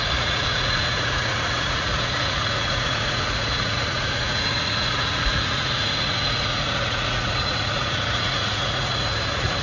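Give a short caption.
Creality Falcon2 22 W laser engraver running an engraving job on plywood: a steady whir and hiss with a high, even whine, and a few faint clicks.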